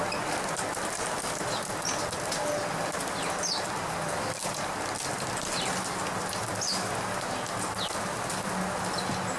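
Goldfinches pecking and husking sunflower seeds on a wooden bird table: a scatter of sharp little clicks and taps, with a few brief high chirps from birds now and then.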